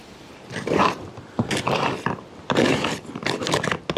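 Small spoon stirring freeze-dried chicken carbonara and just-poured hot water inside a stand-up food pouch: irregular scraping strokes and crinkling of the pouch, starting about a second in.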